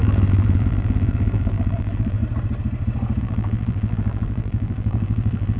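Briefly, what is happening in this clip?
Off-road vehicle engine running at steady throttle.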